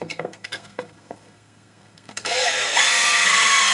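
Cordless drill driving a screw through a hardwood strip into plywood: a few light handling clicks, then about two seconds in the motor whines up in pitch, runs steadily under load and stops suddenly near the end.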